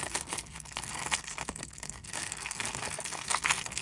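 Thin clear plastic wrapper crinkling as hands pull it open and peel it off a small plastic toy figure: a dense, irregular run of sharp crackles.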